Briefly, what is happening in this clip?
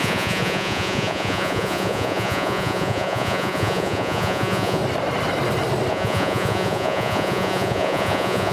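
An EF81 electric locomotive hauling a rake of E26-series sleeper coaches passes at speed.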